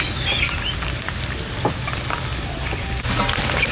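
Chicken wings frying in a wok of hot oil: a steady sizzle with scattered pops and crackles, which come thicker near the end.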